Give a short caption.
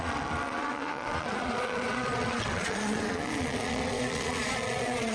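WRC rally car's engine revving hard as the car approaches at speed: the note climbs in each gear and steps down at several upshifts.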